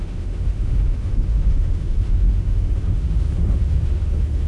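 Steady low rumble of a car driving on a wet highway, heard from inside the cabin: tyre and road noise.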